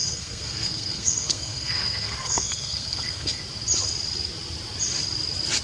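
Insect calling in forest undergrowth: a steady high-pitched buzz, with a short falling chirp repeating about every second and a quarter, over a low steady rumble.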